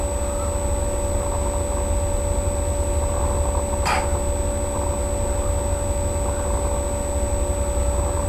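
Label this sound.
hum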